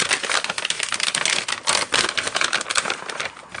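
Rapid, irregular clicking and rattling from a darkroom enlarger timer that has jammed and failed to switch off on time.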